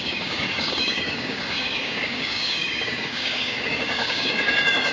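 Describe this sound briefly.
Double-stack intermodal container cars of a freight train rolling past, a steady rumble with wheels clicking over the rails. Wavering high-pitched wheel squeal runs throughout.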